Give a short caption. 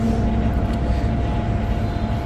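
Steady low background rumble, like engine or traffic noise, with a faint constant hum.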